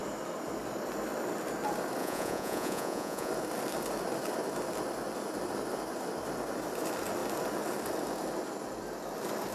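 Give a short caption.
Beef tongue sizzling in a hot pan as it is reheated to crisp it.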